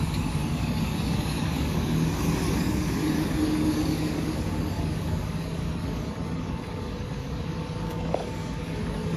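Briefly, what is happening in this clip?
Road vehicles running in street traffic.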